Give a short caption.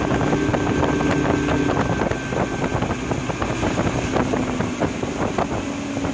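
1989 Mercury Black Max XR4 150 hp two-stroke V6 outboard running at speed, under wind and water rush.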